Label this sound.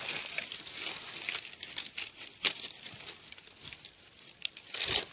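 rustling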